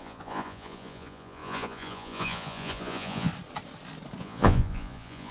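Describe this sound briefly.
Handling noises in a car's cabin: scattered clicks, rustles and light knocks.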